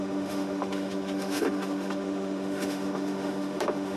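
A steady low hum with a few soft knocks and light rubbing as a clothes iron is pressed over fabric and moved across a wooden table.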